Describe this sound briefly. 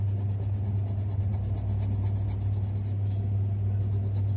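Faber-Castell Polychromos coloured pencil (Cold Grey II) scratching across hot-press watercolour paper as fur is laid in, over a steady low hum, with a few faint clicks.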